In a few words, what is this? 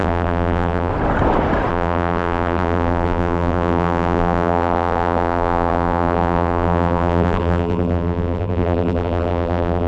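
road traffic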